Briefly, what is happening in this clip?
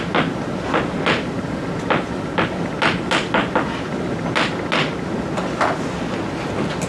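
Chalk writing on a blackboard: a string of sharp, irregular taps and short scratches as letters are written by hand.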